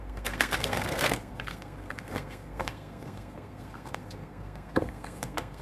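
Tarot cards being shuffled: a dense run of quick papery clicks for about a second, then a few separate card taps and flicks as the cards are handled.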